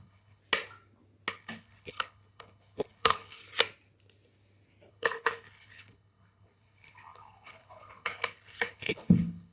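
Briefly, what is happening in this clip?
Irregular short scrapes, clicks and wet squishes from churned butter being handled in a steel mesh strainer.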